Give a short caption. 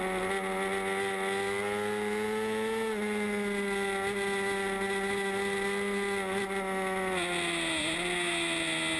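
Suzuki GSX-R600 inline-four racing engine heard from onboard at high revs through a lap, its pitch dipping briefly several times and climbing again.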